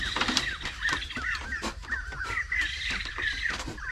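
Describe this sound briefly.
Shallow stream rushing steadily over rocks.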